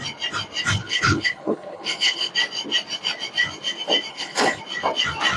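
Hand screwdriver turning out the screws of a window air conditioner's sheet-metal top cover: irregular scraping and clicking of the tool in the screw heads, with one sharper click about four and a half seconds in.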